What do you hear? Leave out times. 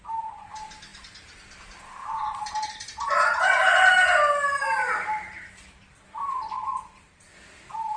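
Caged zebra doves of the black cemani strain cooing in short repeated phrases, several birds answering one another.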